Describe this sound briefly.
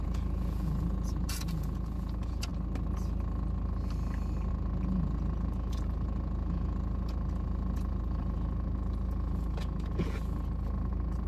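Steady hum of a car running, heard inside the cabin, with a few small clicks and taps from a plastic food cup and utensil being handled.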